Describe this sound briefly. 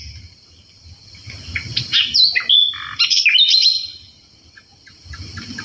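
Songbird singing in three bursts of quick, varied whistled notes that slide up and down, with short pauses between the bursts.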